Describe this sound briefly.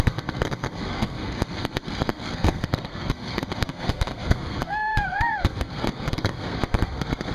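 Fireworks display.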